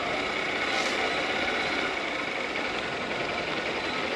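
Honda Unicorn motorcycle riding at a steady speed, its engine running under a steady wash of wind and road noise.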